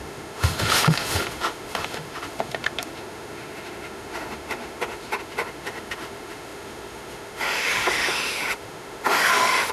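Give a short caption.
Paintbrush bristles scrubbing weathering paint across a plastic model's hangar floor.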